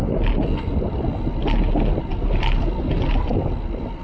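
Wind rumbling on an action camera's microphone while cycling, with tyre noise on the asphalt. Scattered sharp clicks and rattles from the bike come about once a second as it rolls over the cracked road surface.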